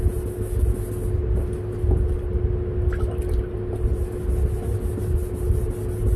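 Hand wet-sanding of a plastic headlight lens with 500-grit sandpaper, a wet rubbing and scrubbing that goes on without a break, over a steady hum.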